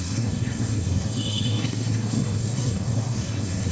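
Steady low rumble of background noise with a constant thin high whine above it, and a brief high chirp about one and a half seconds in.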